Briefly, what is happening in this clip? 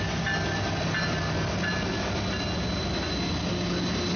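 Horn of Union Pacific SD70ACe 8607 sounding the grade-crossing signal: two long blasts, a short one and a final long one. After the horn, the locomotives pass and loaded coal hopper cars roll by with a steady rumble and wheel clatter.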